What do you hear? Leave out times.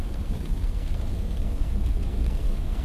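Low, steady rumble of a car driving slowly on a wet road, heard from inside the cabin through a dashcam microphone.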